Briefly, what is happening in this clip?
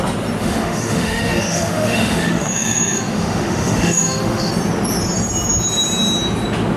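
Multi-level commuter train rolling into the station over a steady low rumble.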